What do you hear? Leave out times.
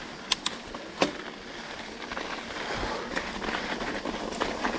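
Mountain bike rolling along a dirt trail: steady tyre and riding noise with several sharp knocks and rattles from the bike.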